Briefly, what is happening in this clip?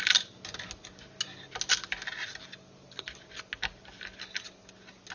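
Irregular small clicks and taps of a screwdriver and small screws on the metal motor bracket of a NuTone door chime base, as the Telechron clock motor is screwed back in place.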